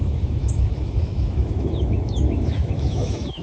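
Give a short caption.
Low wind rumble on the phone's microphone outdoors.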